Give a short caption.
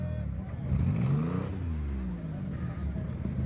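Engine of a lifted off-road 4x4 SUV pulling at low speed as it crawls through and climbs out of a dirt pit, its note rising and falling in repeated revs, with a few sharp knocks along the way.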